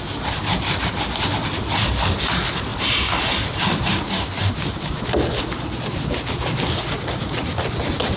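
Wash mitt and soft detailing brush scrubbing soapy foam on a car's grille, badge and paintwork: faint wet rubbing with scattered small clicks, the sharpest about five seconds in.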